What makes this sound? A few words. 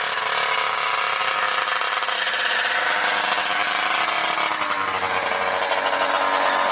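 snowmobile engine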